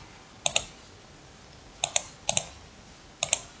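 Computer mouse clicking: a few short, faint clicks, most in quick pairs, spread over the few seconds against near silence.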